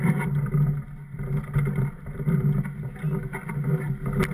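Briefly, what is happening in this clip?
DN iceboat's steel runners rumbling and hissing over the ice with wind on the microphone.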